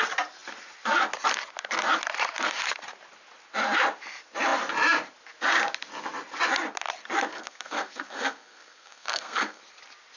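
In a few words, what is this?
rubbing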